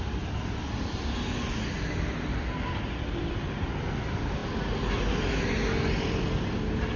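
Steady city road traffic: vehicles running past with a continuous low rumble.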